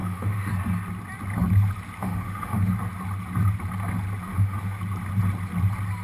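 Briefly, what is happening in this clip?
Steady rush of water along the hull of a Lightning-class sailboat under sail, with a few brief sharp clicks scattered through.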